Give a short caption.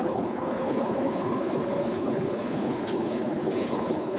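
Sydney suburban electric train heard from inside the carriage as it picks up speed after leaving a station: a steady rumble of wheels on rails.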